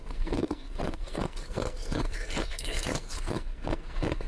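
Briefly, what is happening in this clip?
A person biting and chewing a block of frozen ice.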